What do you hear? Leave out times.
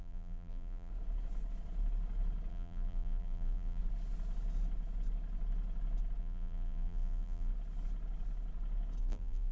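Mercedes-Benz Unimog engine running steadily as the truck drives over a rough track, heard from inside the cab, with a few sharp knocks and rattles from the cab.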